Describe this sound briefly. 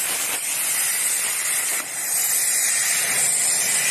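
CNC plasma cutter's arc cutting through steel plate: a steady loud hiss with fine crackling.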